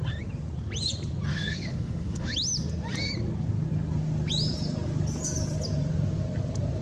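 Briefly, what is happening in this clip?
Newborn baby macaque crying.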